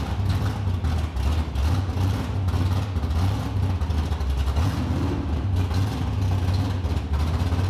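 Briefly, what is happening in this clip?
1969 Hurst-built AMC AMX Super Stock drag car's 390 V8 starting up.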